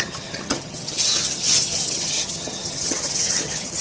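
Plastic bubble-wrap sleeve crinkling and rustling as it is handled around a folding knife, in a few soft irregular spells with faint clicks.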